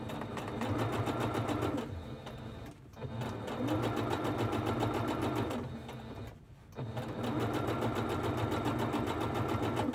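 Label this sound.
sewing machine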